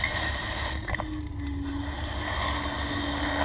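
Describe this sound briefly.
Hydraulic pump of a 1:8 scale RC excavator humming steadily, its pitch dipping slightly under load.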